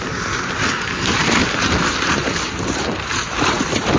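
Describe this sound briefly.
Close rustling and handling noise of a nylon rain poncho and a plastic bag against the microphone.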